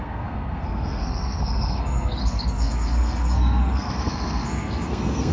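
Low wind rumble on the microphone throughout. Over it, a small songbird sings quick runs of high chirps from about half a second in until near the end.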